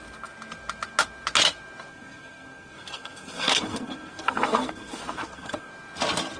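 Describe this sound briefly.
Plastic clamshell housing of a Blue Point cordless screwdriver being pried apart by hand.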